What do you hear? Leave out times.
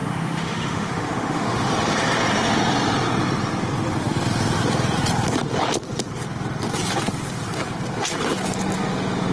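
Road traffic passing at a distance: vehicles swell in and fade away several times, some with a low engine hum.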